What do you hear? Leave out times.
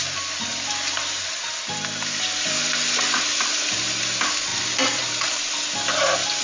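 Sliced onions frying in oil in a non-stick wok, sizzling steadily while a plastic spatula stirs and scrapes them, with scattered clicks of the spatula against the pan. The onions are being fried only until soft, not browned.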